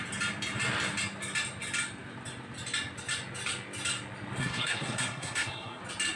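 Low, steady rumble of motor vehicle engines, with frequent small clicks and taps on top.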